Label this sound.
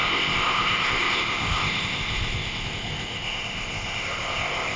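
drone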